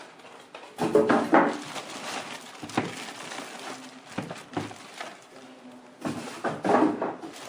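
Foam packing end pieces being pulled and scraped off a plastic-wrapped inkjet printer: irregular rubbing, squeaking and crinkling of foam and plastic wrap, loudest about a second in and again near the end.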